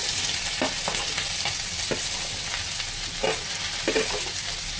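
Chopped okra sizzling as it hits hot oil in a steel kadhai: a steady loud hiss of frying. Several sharp metal clinks and scrapes come through it as the okra is pushed off a steel plate into the pan.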